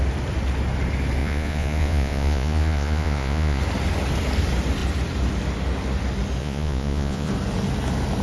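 City street traffic on a wet road: a steady low rumble with the hiss of tyres on wet asphalt from passing cars.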